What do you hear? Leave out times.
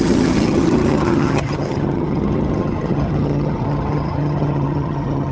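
Frontier OS27 bandsaw mill running, its band blade sawing through an ash log as the head is pushed along.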